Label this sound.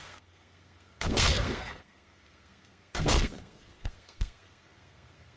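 blasts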